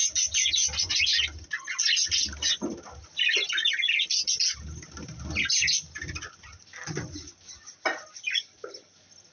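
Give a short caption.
A flock of budgerigars chirping and chattering in bursts.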